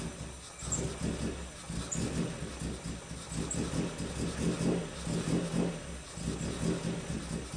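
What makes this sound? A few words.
car engine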